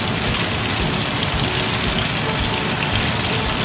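A pan of thin onion, tomato and spice curry base simmering on the stove, a steady bubbling crackle.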